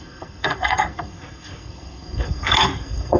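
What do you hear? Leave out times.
Hammer blows on a steel rod driving the stuck remains of an old wooden handle out of a throwing-axe head clamped in a bench vise.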